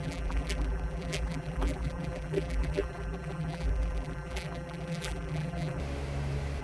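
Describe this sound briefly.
Steady low electric hum.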